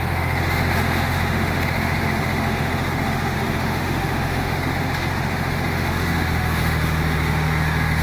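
Old Ford farm tractor's engine running loudly and steadily while the tractor drives with a front loader full of snow; the engine note grows louder and a little higher about six and a half seconds in.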